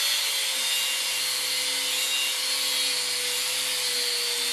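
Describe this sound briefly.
Angle grinder with a thin cut-off disc cutting through the steel locking pin of a car steering lock: a steady motor whine over a grinding hiss.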